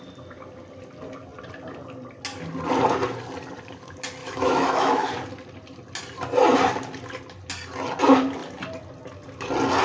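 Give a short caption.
Metal ladle stirring mutton pieces in broth in an aluminium pressure cooker: the liquid sloshes in a series of irregular strokes.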